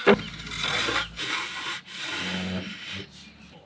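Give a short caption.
Homemade slatted wooden folding chair being unfolded.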